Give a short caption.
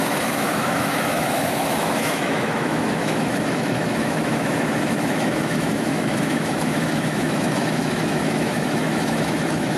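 Engine of a tracked rice combine harvester running loudly and steadily, with a metallic rattle, as the machine is worked into place on a lowboy trailer deck.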